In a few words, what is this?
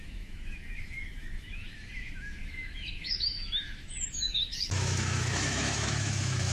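bird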